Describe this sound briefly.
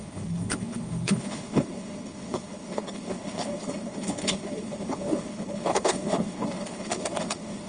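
Scattered light clicks and knocks of small metal parts and hand tools being handled while a refrigerator compressor is mounted on a steel frame.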